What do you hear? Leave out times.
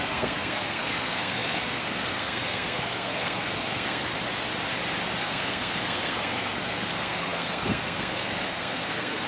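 Steady roar of a flood-swollen river rushing through rapids.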